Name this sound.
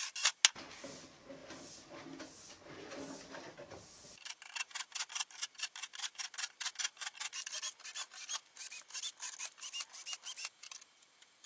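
drill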